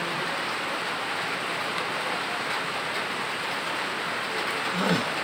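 Steady, even hiss of background noise with no clear source, and a faint brief sound about five seconds in.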